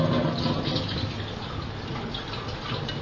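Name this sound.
water tap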